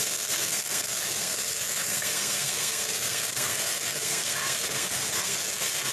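Garlic paste sizzling in foaming melted margarine in a nonstick frying pan, stirred with a wooden spatula: a steady hiss of frying.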